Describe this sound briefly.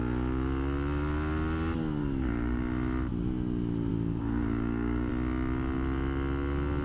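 TVS Apache RTR 160 4V's single-cylinder engine running through an aftermarket exhaust, very loud.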